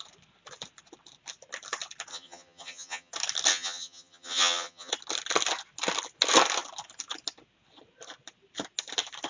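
Foil wrapper of a baseball card pack crinkling and tearing as it is ripped open by hand, loudest in the middle, with scattered crackles near the end as the wrapper is handled.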